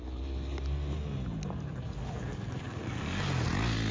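Motorcycle engines running, their pitch rising and falling, with one motorcycle passing close by and getting loudest about three and a half seconds in.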